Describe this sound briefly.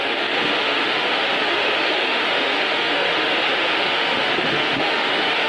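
Steady, even rushing noise like running water, with a faint steady high tone running through it.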